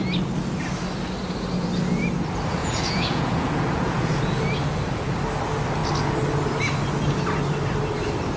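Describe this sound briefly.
Riverside outdoor ambience: scattered short chirps and calls of small songbirds over an even background hiss and a steady low hum.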